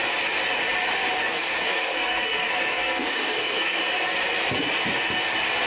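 A hair dryer running steadily: an even rushing of air with a faint thin whine in it.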